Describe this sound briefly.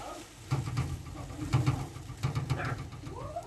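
A pigeon cooing in the background, with a few sharp metallic clicks of tongs against the grill grate.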